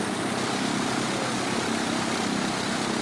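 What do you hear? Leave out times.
Piper PA-28-140's four-cylinder Lycoming engine and propeller running steadily on the ground.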